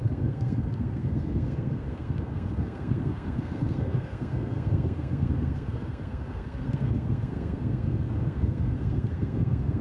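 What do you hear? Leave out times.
Motorcycle on the move: wind buffeting the microphone as a loud, steady low rumble, with the bike's engine running underneath.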